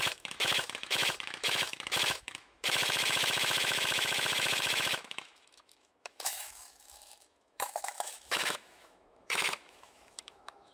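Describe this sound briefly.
Airsoft rifles firing on full auto in several bursts of rapid, evenly spaced shots. In one longer burst the shots come so fast they blur into a continuous buzz.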